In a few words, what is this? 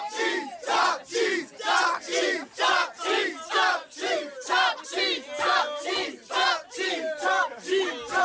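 chanting crowd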